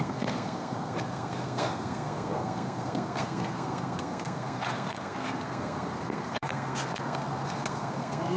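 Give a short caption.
Sounds of a pole vault attempt.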